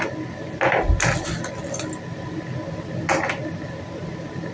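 Cardboard jigsaw pieces clicking and a plastic bag crinkling as a hand sifts through the loose pieces, in about four short, faint rustles.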